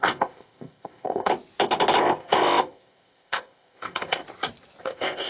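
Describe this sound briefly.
A small sealed ball bearing being forced into its steel housing by hand pressure on a shaft bearing against the inner race: irregular metal clicks and grating scrapes.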